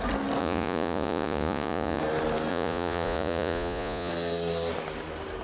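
Fireworks going off close by: a continuous hissing rush with a steady droning hum that shifts pitch every second or so, and bright crackling toward the end.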